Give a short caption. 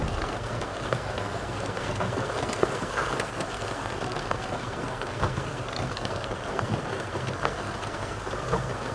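A steady hiss fills the car's cabin, with scattered small clicks and scrapes of a utensil against a plastic takeaway container while he eats.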